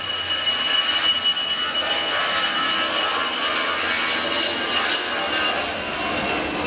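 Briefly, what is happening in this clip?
Citilink Airbus A320's twin jet engines at takeoff power during the takeoff roll: steady, loud jet noise with a high fan whine that slowly falls in pitch.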